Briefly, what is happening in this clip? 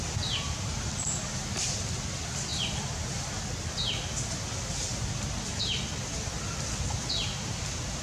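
A bird calling.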